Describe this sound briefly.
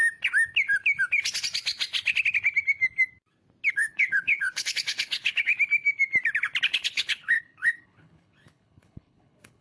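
Caged male leafbird (cucak ijo) singing four loud phrases in two pairs.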